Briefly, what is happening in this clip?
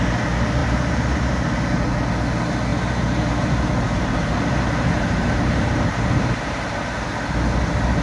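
Engine idling with a steady low hum.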